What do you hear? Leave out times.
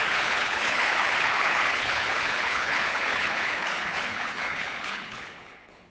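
Audience applause in a concert hall.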